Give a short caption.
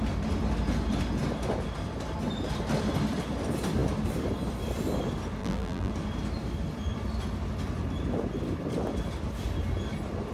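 Ferrosur freight train rolling slowly past at close range.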